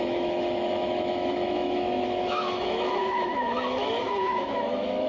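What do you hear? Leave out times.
Sports car engines revving hard through the gears, the pitch climbing and dropping back at each shift.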